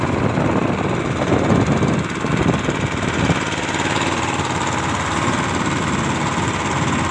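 Power-Tech VX390 gasoline engine running steadily as it drives a small boat under way over the sea. It stops abruptly near the end.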